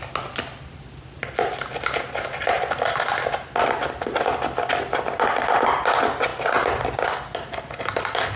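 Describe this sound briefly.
Metal tool scraping and breaking up pressed eyeshadow in a palette pan.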